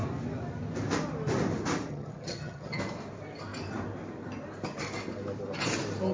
DRUNKS - Palermo night
Drunks - Palermo, una sera qualunque edirolR-09HR (ROMANSOUND)
Palermo, Italy, December 2010